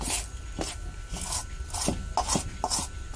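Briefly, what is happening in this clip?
A hand mixing and pressing soft spiced dough in a stainless steel bowl.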